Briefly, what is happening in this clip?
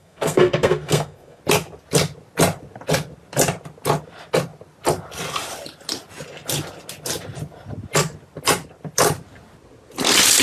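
Slime being squeezed, kneaded and pressed by hand, giving runs of sticky clicks and small air-bubble pops.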